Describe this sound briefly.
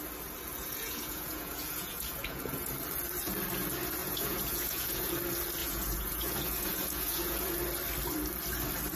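Water from a kitchen sink's pull-out sprayer running steadily into a stainless steel basin.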